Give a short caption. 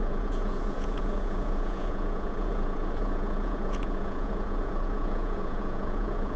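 Mercedes-Benz Citaro Facelift city bus's rear-mounted engine idling steadily while the bus stands at a stop.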